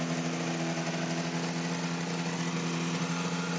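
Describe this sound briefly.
A 1976 Mercury Trail Twister 440 snowmobile's two-stroke twin engine running.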